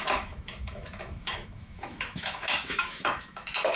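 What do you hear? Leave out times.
A wrench clinking and tapping on the turbocharger's bolts and mounting flange while the turbo is bolted onto a Detroit Diesel 6-71 engine. It is a quick, irregular series of sharp metallic clicks and taps.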